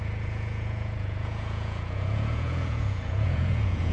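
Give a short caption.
Can-Am Spyder three-wheeled motorcycle engine running at idle.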